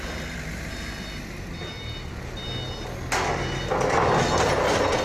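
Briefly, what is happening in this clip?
Forklift engines running.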